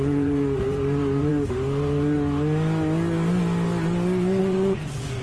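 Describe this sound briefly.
Can-Am Maverick X3 Max's turbocharged three-cylinder engine running hard at fairly steady revs, pulling the side-by-side across sand, heard from inside the cab.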